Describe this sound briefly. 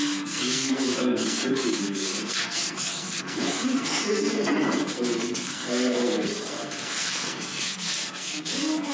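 A shop towel scrubbing dirt off a green-painted metal fender: continuous rough rubbing made of quick, irregular strokes.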